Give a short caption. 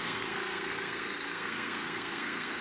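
Single-cylinder 163 cc four-stroke spark-ignition engine running steadily at constant speed, belt-driving a three-phase generator as a range extender, exhausting through a motorcycle muffler.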